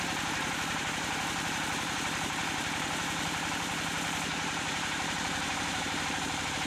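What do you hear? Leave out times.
A large band sawmill running steadily.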